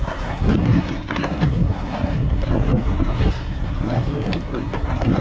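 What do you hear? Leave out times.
Wind buffeting the microphone aboard a small open fishing boat at sea, over the rush of the choppy water, with scattered knocks on the boat.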